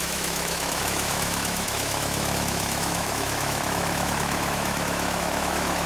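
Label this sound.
airplane engine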